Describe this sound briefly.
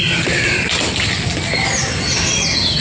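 Birds chirping and calling in short, repeated phrases over a steady outdoor background hiss.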